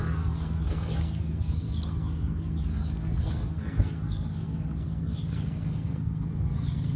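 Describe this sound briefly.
Lakeside ambience.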